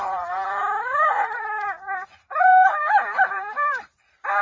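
Bull terrier howling and whining in long, wavering pitched cries: one long cry that rises and falls, then a run of shorter warbling cries, and another starting near the end.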